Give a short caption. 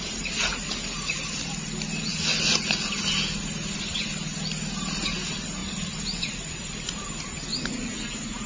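Outdoor ambience by the water: short rising bird chirps come and go over a steady high insect buzz and a low steady hum.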